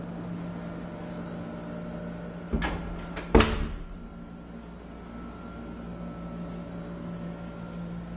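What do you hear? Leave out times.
A steady mechanical hum, such as ventilation or air-conditioning, with a few sharp clicks and knocks.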